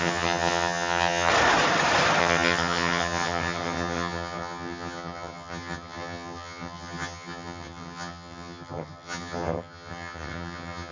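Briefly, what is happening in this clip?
Roller coaster train rolling along its track, a continuous rumble of wheels on rails mixed with rushing air.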